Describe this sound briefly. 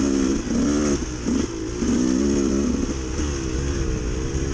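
Dirt bike engine under way, revving up and easing off again and again as the throttle is worked along the trail, with several brief drops in revs.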